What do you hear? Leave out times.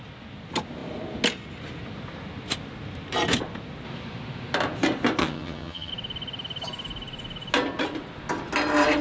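Clicks, clanks and knocks of camp-kitchen gear being handled: a slide-out fridge tray, latches and the metal parts of a camp stove.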